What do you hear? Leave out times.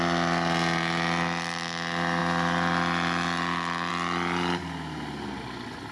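A GAZ-63 truck's engine pulling steadily under load through a flooded bog, holding one even pitch.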